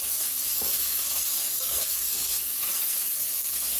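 Ground beef sizzling steadily as it browns in a nonstick pot, stirred and scraped around the pan with a plastic spatula.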